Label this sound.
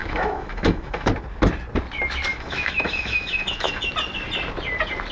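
chicken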